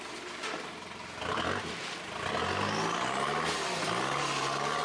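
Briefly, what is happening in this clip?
Off-road pickup truck's engine revving hard in repeated surges as it climbs a steep dirt slope, the pitch rising and falling several times.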